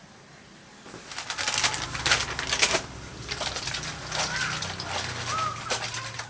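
Wet clothes being scrubbed and wrung by hand: irregular squelching and splashing strokes, starting about a second in.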